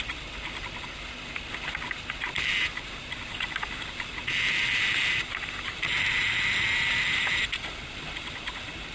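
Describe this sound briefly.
Puppies playing with toys: scattered small clicks and knocks.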